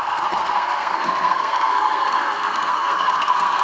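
OO gauge model diesel locomotive hauling bogie hopper wagons along the track: a steady whirring of motor and wheels on rail, with faint rapid clicking from the wheels over the track.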